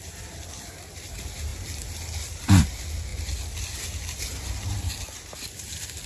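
Goats moving and browsing through undergrowth and dry leaf litter, with light rustling. One short, low bleat falls in pitch about two and a half seconds in.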